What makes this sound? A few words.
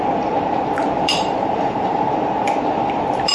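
utensil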